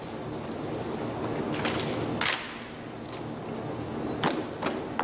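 Sharp cracks of drill rifles being slapped and struck during an armed drill routine: two a little past one and a half seconds in, then three in quick succession near the end.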